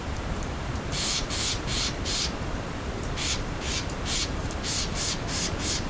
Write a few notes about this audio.
Light winds and birds at Poerto Yartou shore, wind SW 4 km/h. The son of Swiss immigrants, Alberto Baeriswyl Pittet was founding in 1908 the first timber venture in this area: the Puerto Yartou factory.